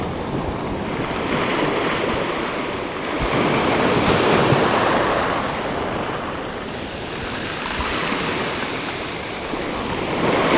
The interaction of the water with the pebbles has been captured in this recording.
16 August 2017, ~23:00